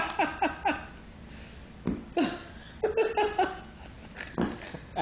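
Giggling laughter: quick runs of short 'ha' sounds, each dropping in pitch, about five a second, coming in three or four spells with short gaps between them.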